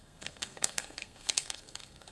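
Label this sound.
plastic bag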